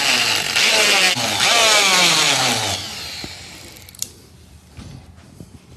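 Straight-bodied rotary tool spinning an abrasive cartridge roll inside a shotgun's steel magazine tube, sanding down raised metal left from flattened dimples. The motor's whine slides down in pitch several times, then stops about halfway through, followed by a single faint click.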